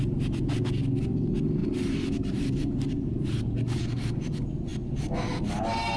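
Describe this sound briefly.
Pastel crayon rubbed back and forth on lined notebook paper, shading in colour: a faint run of short scratchy strokes over a steady low background rumble.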